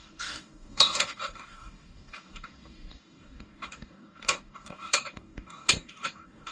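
Small steel butt hinge, not stainless, swung and tapped by hand against an aluminium solar mounting rail: a string of sharp metallic clicks and clinks at irregular intervals, the loudest about a second in.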